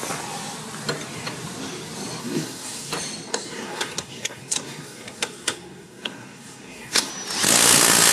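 Ratchet and wrench tightening a tie rod end nut onto a steel steering arm: scattered sharp metal clicks of the ratchet pawl, then a louder rasp about a second long near the end.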